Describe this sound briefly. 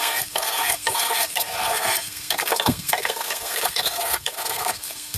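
Hand file rasping along the edges of a mahogany handle glued to a steel spatula tang and clamped in a vise, in quick repeated strokes to round the edges over.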